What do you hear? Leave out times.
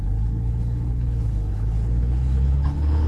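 A Tofaş car's engine and exhaust, heard from inside the cabin while driving. The engine revs up in pitch under acceleration several times and drops back between the pulls, as at gear changes.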